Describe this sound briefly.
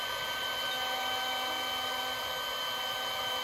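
AMMA Q10 CNC router's spindle running steadily as a V-bit engraves lettering into olive wood: a constant high whine of several steady tones over the noise of cutting.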